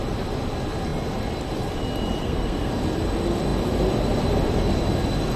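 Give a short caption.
CAF Urbos 3 tram running slowly round a curve on street track, its wheel and motor rumble growing louder as it approaches.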